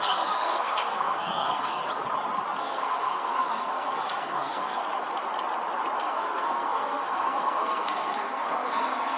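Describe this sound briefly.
A flock of Eurasian siskins calling, many short high twittering chirps overlapping in clusters that come and go. A steady rushing hiss runs underneath.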